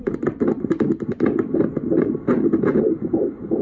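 Doppler audio from a Toshiba ultrasound scanner: the fetal heartbeat of an 18-week fetus, a rapid whooshing pulse coming about two to three times a second.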